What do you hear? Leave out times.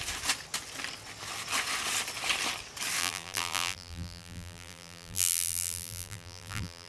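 Ice cubes poured from a plastic bag into a steel wok, clattering in two long spells.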